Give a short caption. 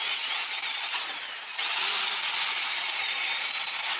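Small handheld electric circular saw cutting wooden planks.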